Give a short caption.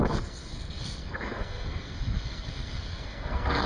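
Wind buffeting a camera microphone during a paraglider flight.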